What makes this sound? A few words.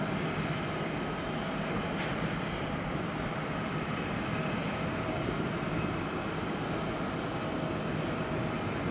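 jet engine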